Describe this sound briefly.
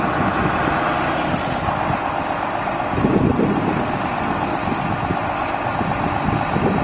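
1981 John Deere 4640 tractor's six-cylinder turbo diesel engine running steadily at idle.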